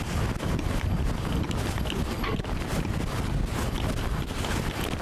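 Sailboat headsail cloth flapping and rubbing close over the microphone during a tack, with irregular knocks and scrapes against a steady rumble of wind on the mic.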